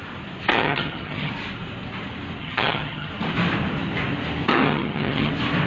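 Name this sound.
cement mortar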